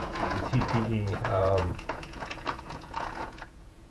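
A man's brief hesitant voice, then a little under two seconds of crinkling from a mylar-type filament bag being handled, stopping shortly before the end.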